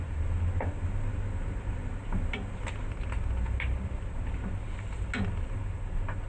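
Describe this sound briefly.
Pot of long beans at a rolling boil with a steady low rumble, stirred with wooden chopsticks that knock sharply against the pot several times.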